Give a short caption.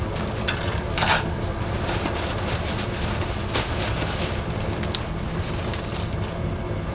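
An enamel pot of water boiling on a wood stove, a steady rumble with a few clicks.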